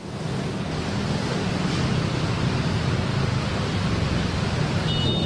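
Dense road traffic, mostly motorcycles and cars on a busy city street, picked up as a steady wash of noise on a roadside microphone. It fades in over about the first second and then holds steady.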